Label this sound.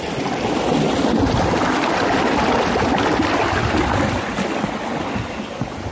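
stream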